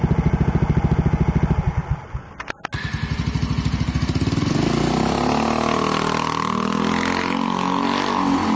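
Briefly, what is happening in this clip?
Yamaha Mio i125s scooter's single-cylinder engine through an Apido V3 aftermarket exhaust, revved repeatedly with throttle blips, the pipe's note rising and falling.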